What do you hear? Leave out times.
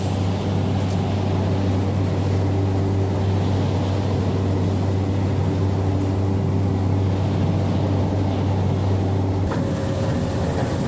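Machinery of a wood sawdust block production line running.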